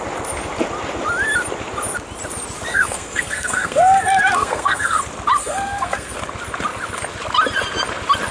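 A dog whining and yelping in a run of short, high-pitched cries that slide up and down, with two longer held whines a little before halfway through.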